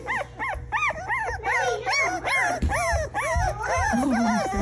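A litter of young puppies whining and yipping: short, high cries that rise and fall, about three a second, several voices overlapping.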